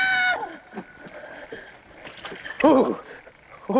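A woman's high-pitched scream, held for about half a second and falling off at the end, at the very start. A short wordless vocal cry follows about three seconds in.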